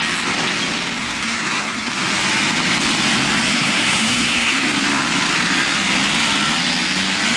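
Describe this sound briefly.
Motocross motorcycle engines racing, their pitch rising and falling over and over as the throttle is opened and closed.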